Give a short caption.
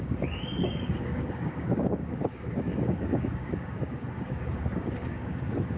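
Diesel engines of a passenger express boat running as it pulls away from the quay, a steady rumble with wind buffeting the microphone.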